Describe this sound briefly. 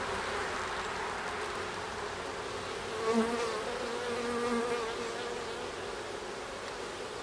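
Honey bees buzzing steadily around an open hive.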